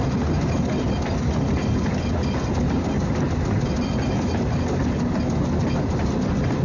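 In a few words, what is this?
steam whistle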